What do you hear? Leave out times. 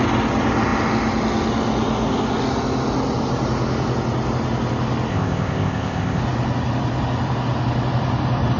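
An old self-propelled combine harvester, over 50 years old, running steadily while it cuts and threshes wheat: a constant engine hum over the broad noise of the working machinery.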